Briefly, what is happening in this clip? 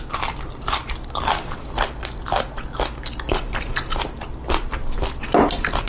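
Close-up chewing of crunchy kimchi.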